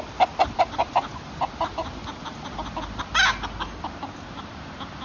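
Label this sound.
chicken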